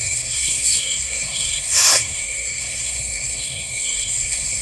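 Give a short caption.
A steady, high-pitched insect chorus runs throughout.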